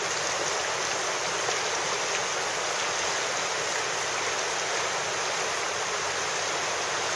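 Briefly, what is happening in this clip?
River water flowing steadily, a constant even rush of current.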